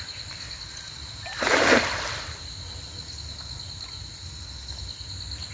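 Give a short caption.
Riverside ambience: a steady high insect drone.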